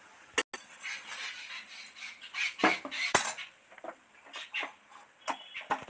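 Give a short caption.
Irregular clinks and knocks on a stainless steel plate as fried spinach pakoras are piled onto it.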